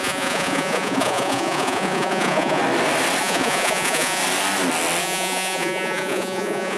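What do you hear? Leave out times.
Four-stroke 150 cc underbone racing motorcycles running hard around the circuit and passing one after another, their engine pitch repeatedly climbing and dropping as they accelerate and slow for the corners. Often several engines are heard at once, overlapping.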